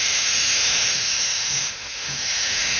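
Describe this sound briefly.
Aerosol brake cleaner spraying in a long hiss.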